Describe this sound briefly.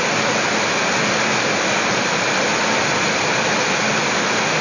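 Heavy tropical rain falling steadily, an even hiss.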